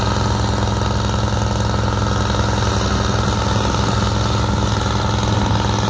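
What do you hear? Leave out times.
Caterpillar 3208 V8 diesel of a White 4-150 tractor running steadily under load while pulling a plow.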